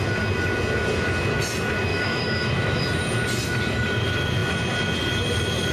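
Double-stack container freight train rolling past with a steady rumble, its wheels squealing in thin, steady high tones as the cars round the curve. A higher squeal joins about four seconds in, and there are a few sharp clacks from the wheels.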